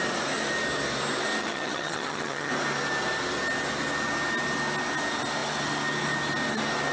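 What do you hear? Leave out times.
Eureka Bravo upright vacuum running steadily, its motor just partially rebuilt with one new bearing, a steady high whine over the airflow roar.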